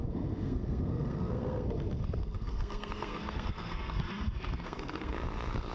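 Yamaha PW50 kids' dirt bike's small two-stroke engine running as the bike rides close past, its pitch rising and falling with the throttle. The sound cuts in suddenly just after the start.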